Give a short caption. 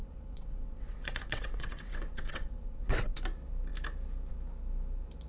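Computer keyboard typing as a number is entered.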